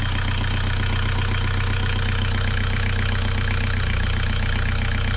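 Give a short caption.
Inboard marine diesel engine idling steadily, heard close up through an open floor hatch, with a thin high whine over the low running note.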